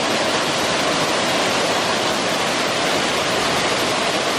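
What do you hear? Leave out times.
Creek water rushing through a small rocky cascade between boulders, a steady whitewater rush.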